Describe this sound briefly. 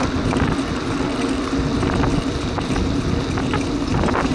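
Steady riding noise from a camera on a moving bicycle.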